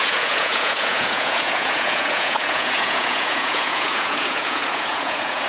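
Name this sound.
creek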